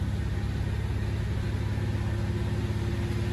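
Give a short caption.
Bus diesel engine worked hard at full throttle after an automatic-gearbox kickdown, a steady loud drone heard from inside the saloon.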